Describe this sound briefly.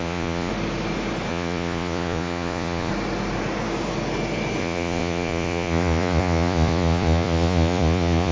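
Steady machine hum in a bakery workroom.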